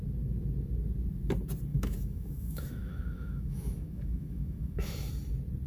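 Steady low rumble inside a car cabin, with a few sharp clicks about one to two seconds in and short rustles near the middle and about five seconds in, from the phone being handled as the shot is zoomed.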